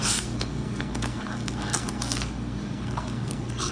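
Close-miked eating of cheese-sauced rotisserie chicken: soft wet chewing and biting, with scattered small clicks and crunches over a steady low hum.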